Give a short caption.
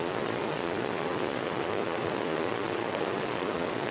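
River water flowing over a rocky bed: a steady, even rush of water with no breaks.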